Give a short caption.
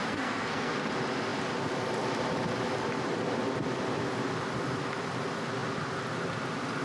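A double-stack intermodal freight train's wheels rolling away on curved track, a steady rolling noise fading slowly as the last container cars recede.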